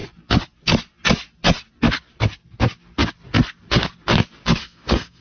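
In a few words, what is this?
digging tool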